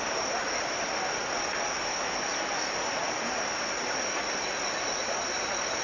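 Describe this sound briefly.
Steady high-pitched singing of night insects, one unbroken tone over an even background hiss.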